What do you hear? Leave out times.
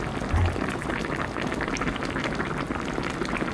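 Eating sounds: a hot piece of soft braised radish is blown on and bitten.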